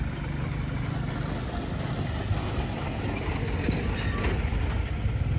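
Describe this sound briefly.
Steady heavy rain with a motorbike engine passing on the wet road.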